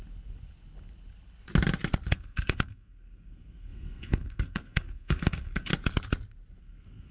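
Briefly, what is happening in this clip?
Fireworks display.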